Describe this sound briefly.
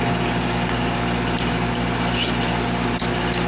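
Microwave oven running with a steady hum.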